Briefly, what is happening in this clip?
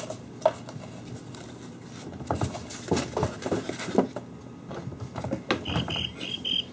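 Kittens playing on a wooden floor: irregular scuffles, taps and knocks of paws and toys against the floor and a cardboard box.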